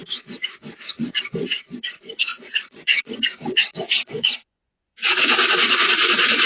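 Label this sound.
sanding block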